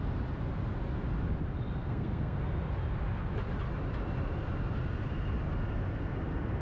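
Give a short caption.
Busy city road traffic heard from a moving vehicle: a steady rumble of engines and tyres from motorbikes and cars passing, with a few short high tones over it.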